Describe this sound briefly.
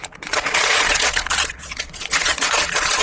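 Two short squeaks as a round plastic container lid is worked off.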